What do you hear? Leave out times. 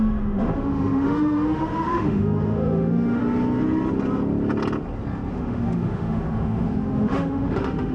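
Lamborghini Huracán STO's naturally aspirated V10 engine running loud, its pitch climbing and dropping repeatedly through the revs and gears.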